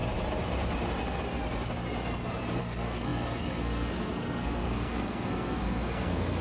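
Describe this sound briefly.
SEPTA Market-Frankford Line train running on the tracks.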